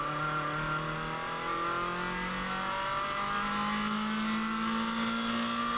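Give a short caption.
Citroën Saxo VTS's 1.6-litre 16-valve four-cylinder engine driven hard on track, heard from inside the caged cabin.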